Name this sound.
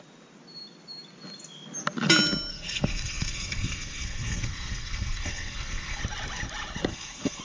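fishing reel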